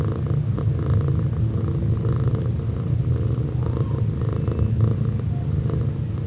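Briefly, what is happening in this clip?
Steady, close-up purring from a cat and her nursing ginger kittens.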